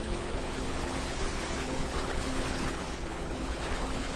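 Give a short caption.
Surf washing onto a beach, with wind buffeting the microphone and a low humming drone underneath.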